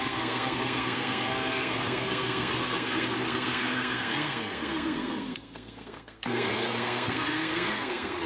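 Countertop blender motor running, blending a thick milkshake mixture, with its pitch wavering. It cuts out briefly about six seconds in, then runs again.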